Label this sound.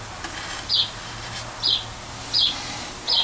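bird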